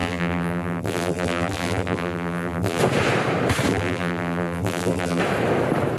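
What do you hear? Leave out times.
Black Hat Fireworks 'Jet' standard cake firing.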